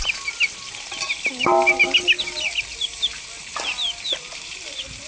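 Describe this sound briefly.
Young chickens clucking.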